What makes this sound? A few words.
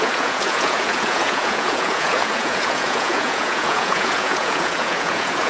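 stream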